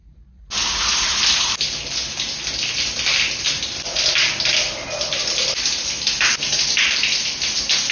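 Shower running, water spraying onto the tiled shower floor and walls as a steady, loud hiss. It starts abruptly about half a second in and cuts off suddenly near the end.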